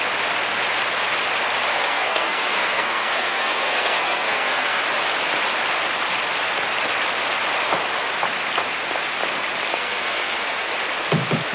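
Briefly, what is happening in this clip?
Steady heavy rain pouring down, an even hiss throughout.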